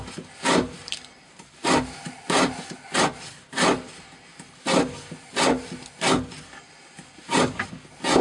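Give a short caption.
A knife blade of CPM 15V steel, with a 42° V edge, is pushed again and again across the edge of a wooden batten, shaving off curls of wood.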